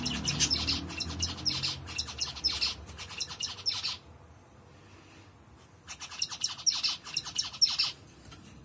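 Female albino budgerigar chattering in rapid runs of clicks and chirps. It breaks off about four seconds in and starts again nearly two seconds later.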